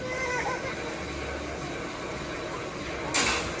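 Young child laughing, with faint wavering squeals early on and a louder burst of laughter with a shaky, rising-and-falling pitch near the end.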